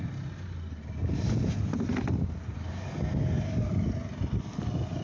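Small fishing boat's outboard motor running with a steady whine, under a heavy low rumble of wind buffeting the microphone; a few sharp knocks around two seconds in.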